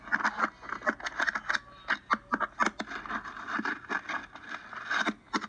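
Irregular scraping, knocking and rustling of body, clothing and gear against rock as a caver crawls through a tight squeeze, many small knocks in quick succession.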